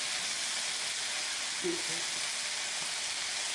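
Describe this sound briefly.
Marinated chicken thighs sizzling steadily in a little hot oil in a ridged grill pan.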